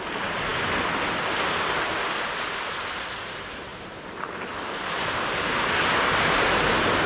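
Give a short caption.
Ocean surf: waves breaking and washing up the shore in a rushing hiss that swells and ebbs in three long surges.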